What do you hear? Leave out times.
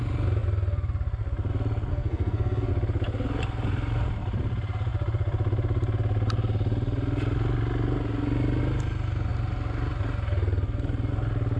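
Royal Enfield Himalayan's single-cylinder engine running steadily as the motorcycle is ridden, with scattered clatter and knocks.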